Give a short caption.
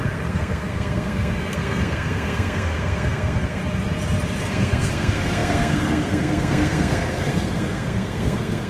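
Dutch NS intercity train's carriages rolling along the platform.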